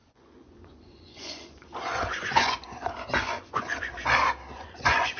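Pit bull-type dog play-growling in a run of short, rough bursts while play-fighting a person's hand; the bursts start about one and a half seconds in.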